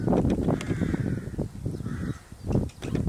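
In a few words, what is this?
crow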